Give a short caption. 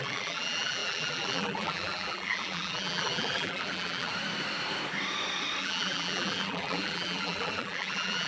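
Battery-powered 1:10 scale RC Lamborghini Murcielago toy car driving across a hardwood floor.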